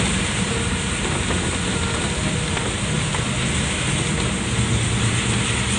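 Rain falling on a moving car's windscreen and body, heard from inside the cabin, over the steady low noise of the engine and tyres on the wet road.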